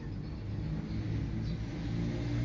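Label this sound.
engine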